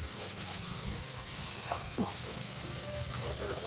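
Steady, high-pitched insect drone, with a brief downward-sliding sound about two seconds in.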